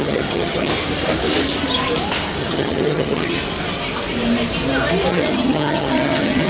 Mercado Lanza - antiguo mercado lanza
registrado por: Bernarda Villagomez
La Paz, Bolivia